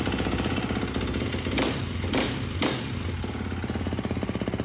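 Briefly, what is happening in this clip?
2021 Kawasaki KX450's single-cylinder four-stroke engine running after a cold start.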